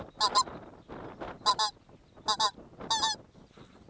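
Greater white-fronted geese calling in flight: four bursts of high, paired yelping notes, over a steady background hiss.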